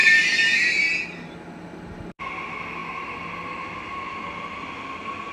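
Loud, high metallic squeal from a red DB double-deck regional train moving along the platform, fading out about a second in. After a brief cut, a quieter steady electric whine of passing trains follows.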